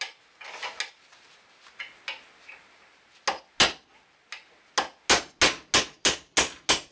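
Hammer striking the old hinge pin, used as a drift, to drive a new pin down through a 1967 Mustang's cast steel lower door hinge held in a vise. A few scattered strikes come first, then a rapid, even run of about eight sharp blows, roughly three a second, over the last few seconds.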